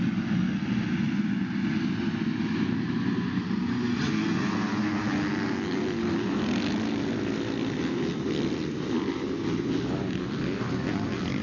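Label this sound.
motorcycle engine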